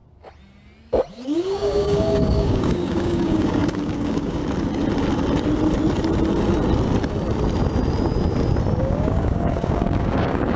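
Electric ducted fans of an E-flite 64mm A-10 model jet: a sharp click about half a second in, then the fans spool up with a rising whine and run at a loud, steady high whine as the model rolls on its takeoff run. The pitch climbs again near the end.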